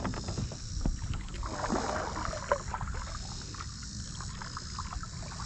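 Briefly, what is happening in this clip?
Sounds aboard a small fishing boat.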